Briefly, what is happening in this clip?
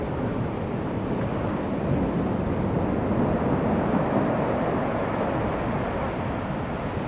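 Heavy storm surf crashing and churning against a seawall and rocks, with wind buffeting the microphone.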